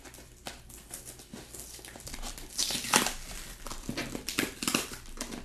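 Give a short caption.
A mailed package being opened by hand: irregular crinkling, scraping and tearing of the packaging, with a few sharper snaps along the way.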